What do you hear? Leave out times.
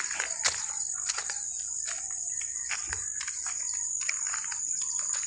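Steady high-pitched chorus of insects.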